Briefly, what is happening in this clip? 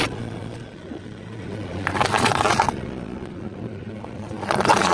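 A car tyre slowly crushing hard plastic toys and brittle snack sticks.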